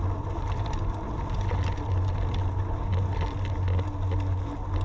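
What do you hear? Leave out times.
Steady wind rumble on a bicycle-mounted camera's microphone during a fast downhill on a dirt road. Over it, the bike's tyres run on loose dirt and gravel, with frequent short rattling clicks as it goes over bumps.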